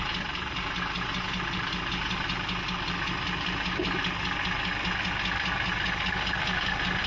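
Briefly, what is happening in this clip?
Mercedes-Benz G 250 D 'Wolf' five-cylinder diesel engine running steadily at low revs with diesel clatter as the vehicle crawls over steel obstacle ramps.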